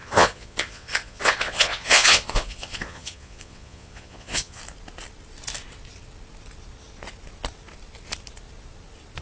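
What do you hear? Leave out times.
Kinder Joy egg packaging being opened by hand: foil seal lids peeled off the plastic egg halves and wrappers crinkling, in several bursts of crackling with quieter pauses between.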